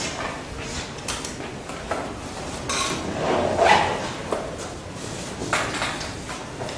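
Chalk on a blackboard: short irregular scratches and taps as a figure is drawn.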